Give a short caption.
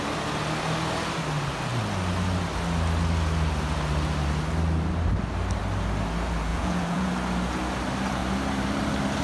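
Daihatsu Feroza's engine revving hard as the 4x4 struggles through deep snow, its pitch climbing and dropping as the wheels spin.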